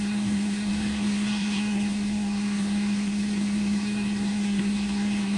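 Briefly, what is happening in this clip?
Saito FA-325 five-cylinder four-stroke radial model aircraft engine, converted to petrol with spark ignition and fitted with an exhaust collector ring, running and turning a 20x8 propeller.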